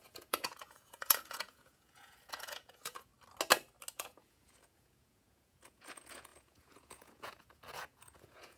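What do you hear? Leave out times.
Small plastic containers and packets being handled and opened: scattered sharp clicks and taps.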